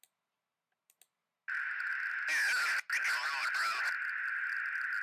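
Military jet cockpit intercom audio: a steady, narrow-band radio hiss cuts in abruptly about two seconds in, after a few faint clicks, with tinny aircrew voices over it.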